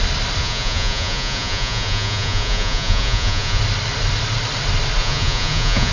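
A steady low rumble under an even hiss, with no tune or pitch.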